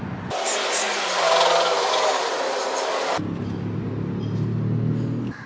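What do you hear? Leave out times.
Liquid poured from a sachet into an engine's oil filler.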